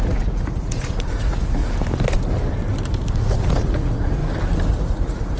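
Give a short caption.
Dry twigs, branches and dead leaves crackling and rustling under someone moving through shoreline brush, with clothing rubbing close to the mic.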